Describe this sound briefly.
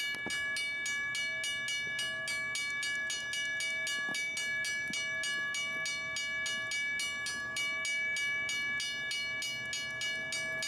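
Federal Signal mechanical level-crossing bell ringing continuously with rapid, even strikes, each leaving a steady ringing tone. The crossing is activated for an approaching train.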